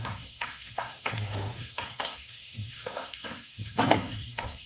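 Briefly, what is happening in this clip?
Chopped garlic sizzling in butter and olive oil in a frying pan, with a spatula stirring and scraping against the pan in irregular strokes.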